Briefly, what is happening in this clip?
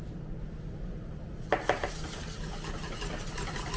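A kitchen utensil stirring pumpkin pie batter in a bowl.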